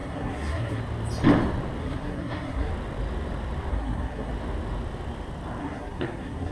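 Steady low rumble with one heavy thud about one and a half seconds in and a fainter knock near the end.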